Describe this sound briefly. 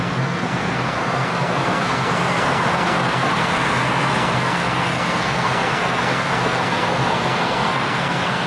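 Boeing 717-200's two rear-mounted Rolls-Royce BR715 turbofans running as the jet taxis, a steady jet hiss.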